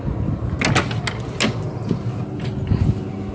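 Key turning in a front door lock and the latch and lever handle clicking as the door is opened, with keys jangling on their lanyard. It is a run of sharp clicks, the loudest about one and a half seconds in, ending in a soft low thud.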